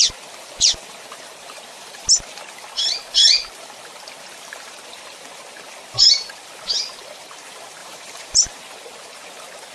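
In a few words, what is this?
seedeater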